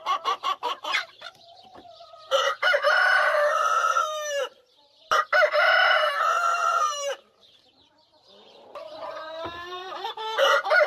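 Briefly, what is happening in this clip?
Rooster crowing over and over.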